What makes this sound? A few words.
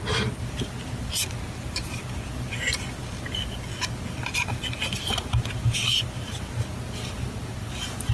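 packaging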